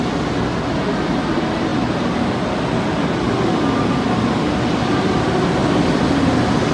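Shinkansen 500 Series train pulling out along a station platform and gathering speed, its motors and wheels running as a steady rumble that grows gradually louder as the cars pass.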